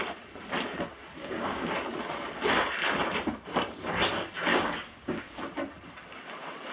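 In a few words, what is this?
sleeping pad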